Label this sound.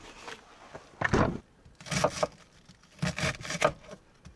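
plastic bag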